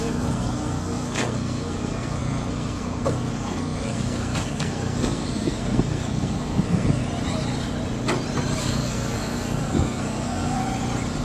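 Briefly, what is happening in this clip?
Electric 1/10-scale RC short-course trucks running laps on a dirt track: faint high motor whines that rise and fall with the throttle over a steady low hum, with a few light clicks.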